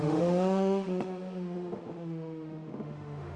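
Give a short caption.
Several sports cars accelerate away one after another, giving about six loud bursts of revving. Each engine note climbs in a rising sweep and drops back at the gear changes.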